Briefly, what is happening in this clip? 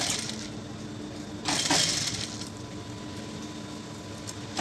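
Jack industrial sewing machine.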